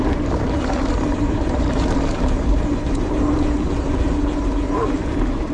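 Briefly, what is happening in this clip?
Mountain bike rolling on a gravel fire road: a steady tyre hum over low rumbling wind on the camera microphone.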